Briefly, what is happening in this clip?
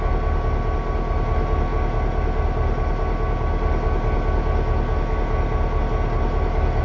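CSX GP38-2 diesel-electric locomotive's EMD 16-cylinder 645 two-stroke diesel idling, a steady low throb with a thin steady whine above it.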